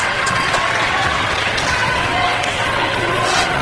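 Low murmur of crowd and players in a gymnasium during a stoppage in play, with a few faint knocks of a basketball bouncing on the hardwood court.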